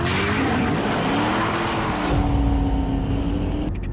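A car engine revving and passing by with tyre noise, its pitch rising at first and then holding steady, under a swelling rush of noise; a few sharp clicks come just before the end.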